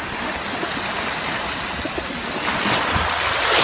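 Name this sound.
sea waves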